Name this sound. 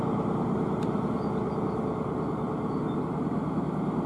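diesel locomotive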